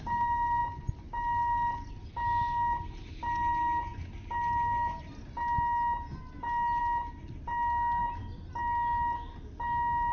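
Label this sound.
level crossing alarm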